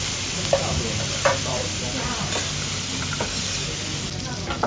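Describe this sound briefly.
Bean sprouts sizzling on a hot steel teppanyaki griddle as two metal spatulas stir them, with scattered clinks and scrapes of the spatulas on the plate.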